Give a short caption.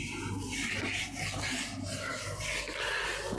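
Whiteboard eraser rubbing across a whiteboard in repeated back-and-forth strokes, wiping off marker writing.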